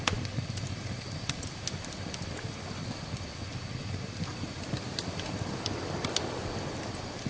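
Small wood campfire crackling quietly, with scattered sharp pops at irregular moments over a faint hiss.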